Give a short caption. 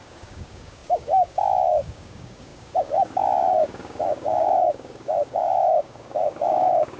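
Spotted dove cooing.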